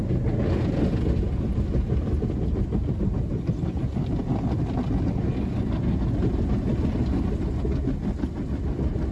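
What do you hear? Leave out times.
Automatic car wash working over the car, heard from inside the cabin.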